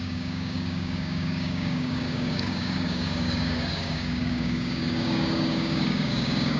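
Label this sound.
rooster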